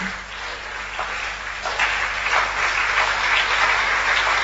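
A church congregation clapping their hands in applause, faint at first and building up about half a second in before holding steady.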